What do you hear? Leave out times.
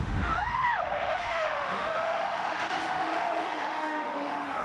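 Drift cars sliding on a track: engines revving with a rising and falling note, and tires squealing.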